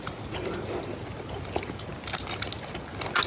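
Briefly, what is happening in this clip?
Purple homemade slime being squeezed and kneaded by hand, giving faint, sparse wet clicks and pops.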